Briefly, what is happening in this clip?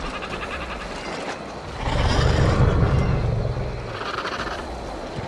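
Animal calls over a low rumbling ambience.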